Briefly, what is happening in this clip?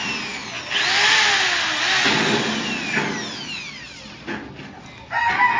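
Corded electric drill boring into a painted sheet-metal gutter corner, its pitch falling each time it winds down after a burst.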